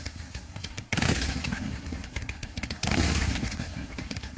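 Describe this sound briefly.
Motorcycle engine running with a rapid, uneven beat. It gets suddenly louder in steps.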